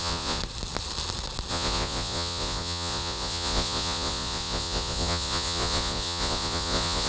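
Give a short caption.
Stick (SMAW) welding arc from a 1/8-inch 7018 electrode at about 125 amps, laying a cap bead on half-inch steel plate. A short quiet pause.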